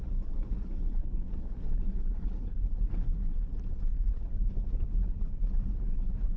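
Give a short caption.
Van engine starting and settling into a steady idle.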